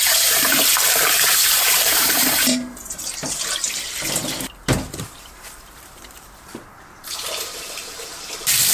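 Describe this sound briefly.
A kitchen tap running into a stainless steel sink in long steady spells, with water swishing and sloshing between them as rice is rinsed by hand in a pot. There are occasional knocks of a pot and utensils.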